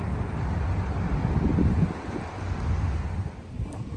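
Wind buffeting the microphone: an uneven low rumble, loudest about halfway through and easing near the end.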